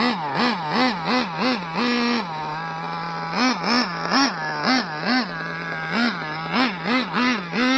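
Kyosho Inferno ST nitro RC buggy's Dynamite .26 two-stroke glow engine with a Dynamite pipe, running at high revs, then revved and let back down over and over in quick blips, about two a second, and held high and steady again near the end.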